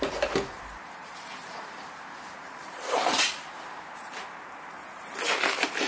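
Handling noises: a rustle as the hard plastic RC car body is set down on a cloth towel, then a cluster of rubbery rustling and snapping about five and a half seconds in as latex gloves are pulled off.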